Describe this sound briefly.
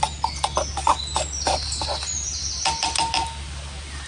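Scattered clinks and knocks of a stainless steel camping pot and its lid being handled on a campfire.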